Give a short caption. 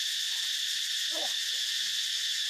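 Steady high-pitched drone of forest insects.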